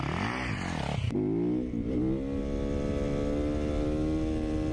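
Yamaha YZ450FX single-cylinder four-stroke supermoto engine revved up and down repeatedly with a gritty hiss of gravel as the rear wheel spins; about a second in the hiss stops and the engine climbs to high revs and holds there steadily under throttle.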